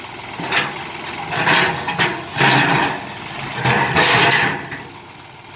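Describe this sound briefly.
New Holland tractor's engine running under load while its front loader bucket scrapes and grinds over rock and stony soil in several loud bursts.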